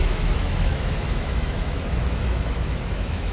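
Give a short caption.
Double-decker city bus pulling away along a busy street.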